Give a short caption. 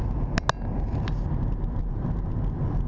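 Audi S4 B9 Avant heard from inside the cabin.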